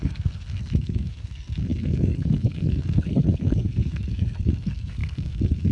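Two whole fish sizzling in hot oil in a frying pan, a steady crackling hiss, over a low, uneven rumble.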